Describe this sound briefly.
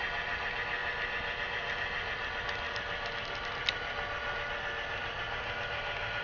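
HO scale model freight cars rolling steadily along model track, a continuous whirring rumble.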